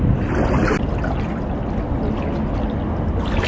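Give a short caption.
Wind buffeting the microphone over river water lapping against stone quay steps, the sound shifting abruptly a few times.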